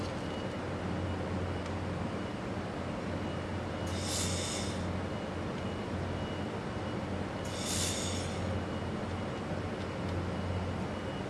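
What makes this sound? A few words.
laser welder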